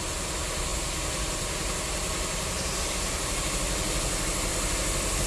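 Cadillac DeVille's 4.9-litre V8 running under light throttle, getting gradually louder as the throttle opens a little. The engine is choking on a restricted exhaust, which the mechanic thinks is a clogged catalytic converter.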